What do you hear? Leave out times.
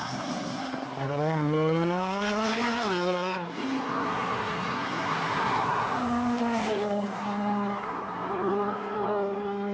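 Nissan R35 GT-R's twin-turbo V6 driven hard on a tarmac rally stage, its pitch climbing under acceleration and dropping back at gear changes and lifts, with tyres squealing through the corners.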